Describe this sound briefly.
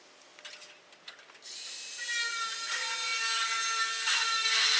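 A few knocks.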